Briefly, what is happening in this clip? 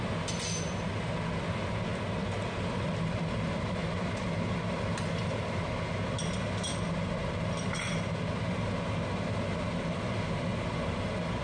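Water at a rolling boil in a pan on a gas stove, a steady rumbling hiss, with a few light clinks against the pan.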